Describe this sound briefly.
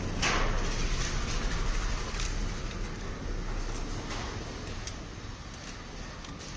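Loose metal bolts, washers and a steel mounting bracket clinking and rattling against each other inside a hard plastic storage box as hands fit the bracket.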